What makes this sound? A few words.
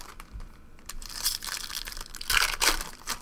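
card pack wrapper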